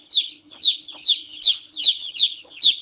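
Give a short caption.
Domestic chicken chick peeping loudly and insistently.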